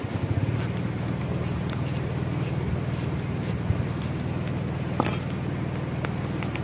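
Water boiling in a pot over an open wood fire: a steady low rumble, with scattered small clicks and crackles from the fire and the knife cutting food.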